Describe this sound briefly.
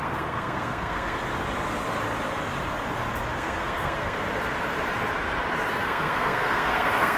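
City street traffic.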